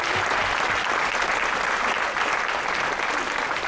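Theatre audience applauding, many hands clapping at once, the clapping slowly dying down.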